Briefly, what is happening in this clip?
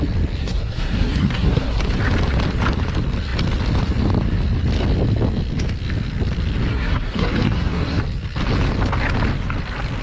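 Wind buffeting the microphone over a steady low rumble of mountain bike tyres rolling fast over a dusty, rocky dirt trail, with many short clicks and knocks from gravel and bumps.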